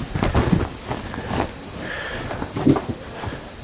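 Rustling and scuffling on soft bedding as a cat plays, with a few soft knocks in the first second or two and one sharp thump about three seconds in.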